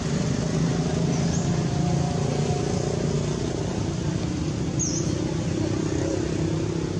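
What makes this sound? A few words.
vehicle engine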